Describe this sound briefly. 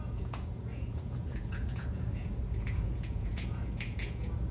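Egg being separated by hand: light clicks and ticks of the cracked eggshell halves against each other and the rim of a small bowl as the yolk is passed back and forth, with soft wet sounds of the white dripping into the bowl.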